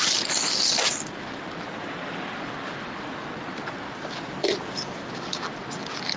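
Knife cutting into roast pork with a crunching, crackling sound for about a second and a half, followed by a few light knocks, the clearest about four and a half seconds in.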